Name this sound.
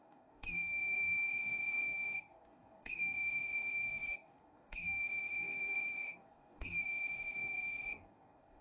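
buzzer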